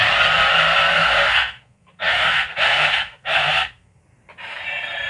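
Small electric motors of a toy RC transforming robot car whirring in four short bursts as it drives. Near the end, a steadier sound with gliding tones begins as it starts to change into a robot.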